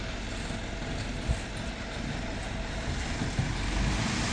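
Light dump truck's diesel engine running steadily with its tipper bed raised, unloading sand. A hiss grows louder near the end.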